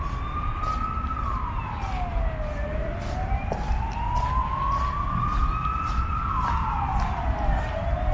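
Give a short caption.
Emergency vehicle siren in a slow wail.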